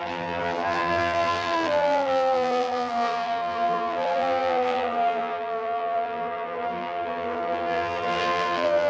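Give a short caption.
Formula One cars' 1.6-litre turbocharged V6 hybrid engines going past at racing speed one after another. The high engine note drops sharply as each car passes, several times over, with one rise under acceleration just before a drop.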